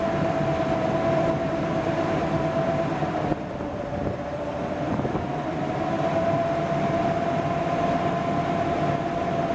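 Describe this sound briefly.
Engine of an amphibious duck boat running under way on the water, with a steady whine over its drone.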